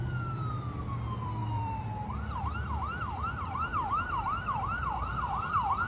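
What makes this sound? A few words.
fire engine siren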